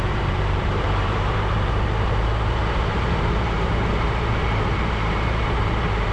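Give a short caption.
Triumph Tiger 1200's three-cylinder engine running at town speed under a steady wash of wind and road noise.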